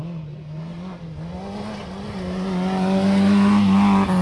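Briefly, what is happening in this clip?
Rally cars' engines at high revs on a special stage, three in turn, each growing louder as it approaches and cutting off suddenly.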